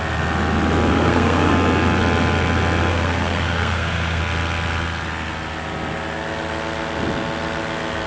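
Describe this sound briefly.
Paramotor engine and propeller running at a steady pitch in flight.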